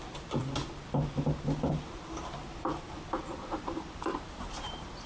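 Scattered clicks, knocks and rustles of hands working a sewing machine and pulling vinyl out from under it, then a scissors snip cutting the thread about three and a half seconds in.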